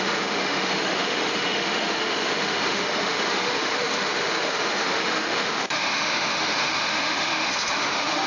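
Fire engine running steadily at the scene: a constant mechanical drone with a thin, steady whine above it. A brief dropout about six seconds in, after which the drone's pitch is slightly different.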